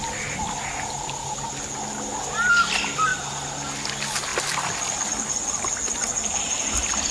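Wetland ambience as marabou storks wade and probe a shallow pool for fish: light splashing and trickling water, a steady high-pitched whine, and a brief chirping call about two and a half seconds in.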